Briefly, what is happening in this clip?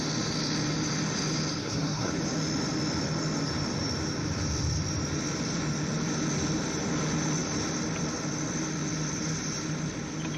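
Steady drone of an Ilyushin Il-18's four turboprop engines heard inside the passenger cabin in flight: a low hum under a broad rush, with a high whine that drifts slowly in pitch.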